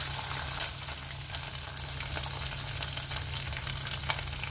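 Washed raw rice sizzling in hot oil in a steel pan: a steady frying hiss with many small crackles and pops.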